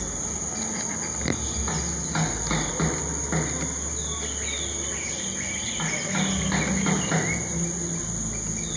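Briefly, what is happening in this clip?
Forest ambience: a steady, high-pitched drone of insects, with small birds chirping now and then and a few sharp clicks.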